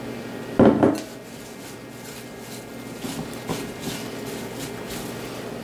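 Sliced apples being tipped from a glass bowl into a stoneware pie dish, with a loud clatter about half a second in, then quieter shuffling and light knocks as a hand spreads the slices in the dish.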